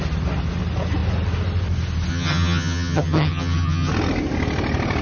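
A vehicle engine idling close by: a steady low hum that starts suddenly and rises a little in pitch partway through. Two light knocks come about two and a half seconds in, as bags go into the cargo area.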